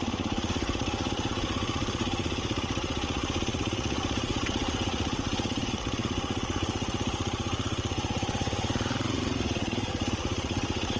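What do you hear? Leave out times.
Husqvarna FE350 single-cylinder four-stroke dirt bike being ridden off-road, its engine note rising and falling over and over as the throttle is opened and closed.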